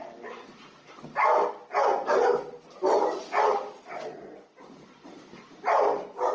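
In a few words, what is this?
dog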